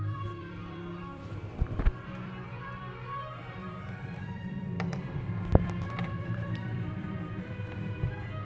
“Walk to outdoor market on Saturday in the time of covid19” Soundwalk
Chapter LXXVIII of Ascolto il tuo cuore, città. I listen to your heart, city.
Saturday May 16th 2020. Walk in the open-door square market at Piazza Madama Cristina, district of San Salvario, Turin, sixty seven days after (but day thirteen of Phase II) emergency disposition due to the epidemic of COVID19.
Start at 11:57 a.m., end at h. 00:24 p.m. duration of recording 26’42”
The entire path is associated with a synchronized GPS track recorded in the (kml, gpx, kmz) files downloadable here: